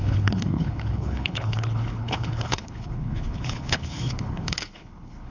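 Plastic sticker sheet and puffy stickers crackling and clicking as they are handled, peeled off and pressed down, over a steady low hum.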